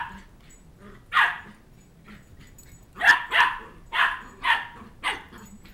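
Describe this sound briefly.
Shetland Sheepdog puppy barking during play.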